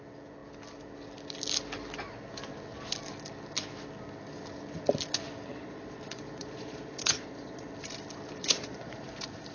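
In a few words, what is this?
handling noise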